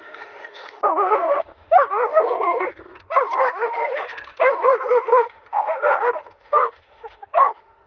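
A dog barking over and over in drawn-out, wavering barks, which turn into short, quick single barks near the end.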